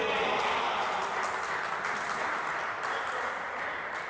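Crowd cheering and applause for a six: a loud, even roar that starts at once and slowly fades.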